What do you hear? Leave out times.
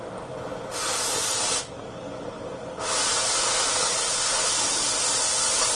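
Oxy-acetylene cutting torch cutting steel.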